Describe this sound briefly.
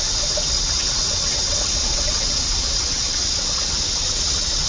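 Water trickling and splashing among rocks in a mountain stream, under a steady, high-pitched cicada chorus.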